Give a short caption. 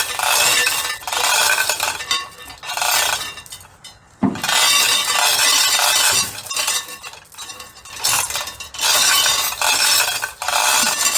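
Steel chain of a manual chain hoist rattling and clinking continuously as it is pulled hand over hand to lower a stack of barbell plates, with a few brief pauses.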